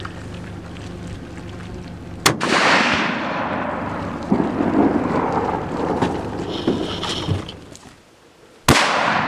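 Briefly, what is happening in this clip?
Three rifle shots fired at a moose.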